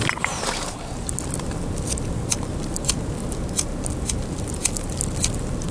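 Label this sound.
falling snow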